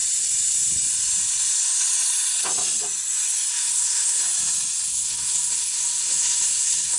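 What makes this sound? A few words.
steam locomotive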